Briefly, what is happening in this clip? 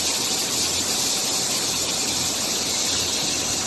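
Steady high hiss of a running fabric-roll packing line and the factory machinery around it, with no distinct knocks or repeating cycle.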